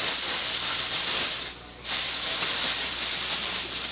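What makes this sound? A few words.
bag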